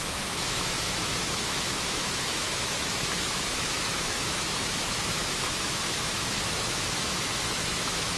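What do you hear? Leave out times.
Waterfall pouring over rock ledges and splashing into the pool below: a steady, unbroken rush of falling water, heavy in the hiss.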